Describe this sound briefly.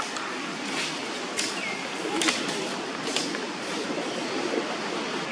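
Outdoor ambience.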